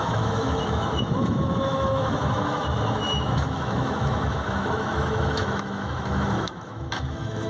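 Motorcycle engine running steadily, with a fast pulsing beat; it drops in level about a second before the end.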